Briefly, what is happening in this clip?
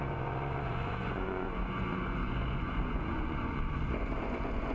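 Bandolero race car's small engine running hard at racing speed, heard from inside the cockpit.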